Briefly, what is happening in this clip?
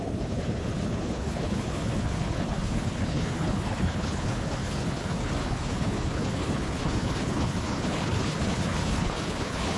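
Creek water rushing down narrow cascades and small waterfalls in a rock gorge: a steady, loud rush of white water.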